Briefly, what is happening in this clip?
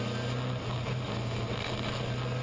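Ford Sierra RS500 Cosworth's turbocharged two-litre four-cylinder engine at race speed, heard from inside the cabin.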